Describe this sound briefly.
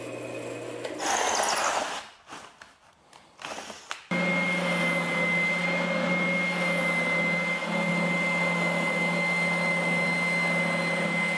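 Woodshop power tools running in short takes.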